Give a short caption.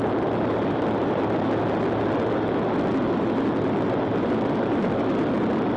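Bensen B8M gyrocopter's engine and pusher propeller running steadily in level flight: a loud, unchanging drone with a steady low hum underneath.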